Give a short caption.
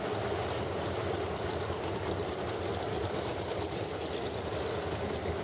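A pack of World of Outlaws sprint cars with unmuffled 410 cubic-inch methanol V8s running together at part throttle on the four-wide pace lap before the green flag. It is a dense, steady engine noise.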